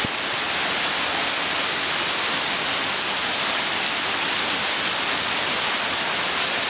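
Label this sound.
waterfall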